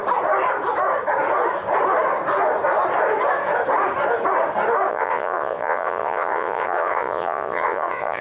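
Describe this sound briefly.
Many dogs barking and yelping at once, a dense, unbroken chorus that never pauses.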